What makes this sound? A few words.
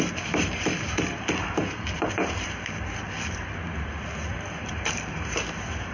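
pounding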